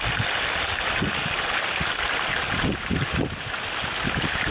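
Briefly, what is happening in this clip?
A small stream of water pouring over a low drop into a shallow pool, rushing and splashing steadily, with uneven low gurgling rumbles.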